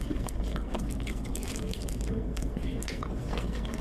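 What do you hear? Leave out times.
Foil and plastic chocolate wrappers crinkling as they are twisted and peeled open by hand, mixed with some chewing.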